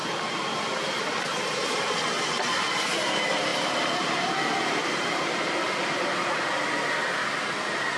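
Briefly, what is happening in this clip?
Steady outdoor background noise with a few brief sharp clicks.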